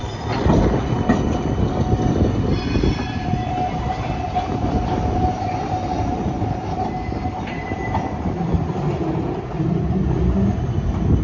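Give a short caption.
Modern low-floor city trams passing close by on street track.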